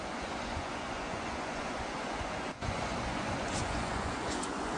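Shallow, fast-flowing river rushing over rocks, a steady wash of water noise, with wind rumbling on the microphone.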